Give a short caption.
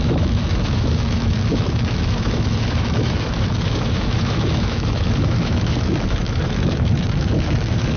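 Heavy rain pouring down, a loud, dense, steady hiss of rain striking surfaces.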